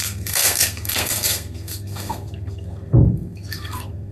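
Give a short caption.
Bath water splashing and sloshing in short bursts over a steady low hum.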